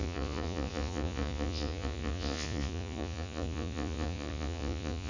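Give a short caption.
Coloured pencil making short, light fur strokes on drawing paper.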